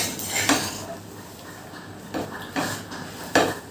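A metal serving spoon scraping and knocking against the side of a pressure cooker pot as cooked biryani rice is stirred and fluffed: about five short, separate scrapes and knocks at uneven intervals.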